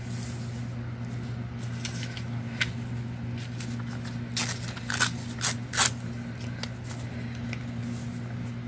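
Hands handling paper, with a few short crisp rustles and crackles of paper about four and a half to five and a half seconds in, over a steady low hum.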